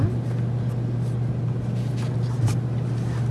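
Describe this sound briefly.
Graphite pencil drawing on paper: faint scratchy shading strokes and light taps of the lead, over a steady low hum.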